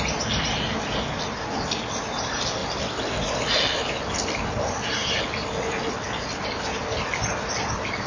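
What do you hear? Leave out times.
Small birds chirping outdoors.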